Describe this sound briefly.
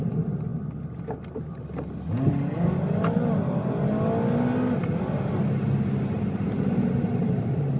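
Car engine and road noise heard from inside the cabin while driving.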